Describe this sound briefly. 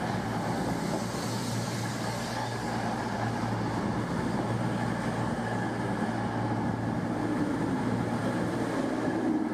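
A CrossCountry Voyager diesel multiple unit approaches.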